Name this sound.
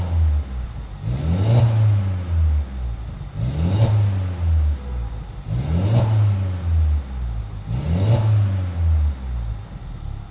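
car exhaust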